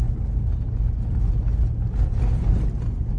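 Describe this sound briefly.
Steady low rumble of a vehicle driving along an outback gravel road: tyre and wind noise heard from inside the vehicle.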